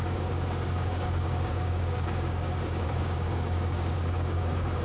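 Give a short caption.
Light aircraft's piston engine and propeller running steadily, a loud constant drone with a strong low hum.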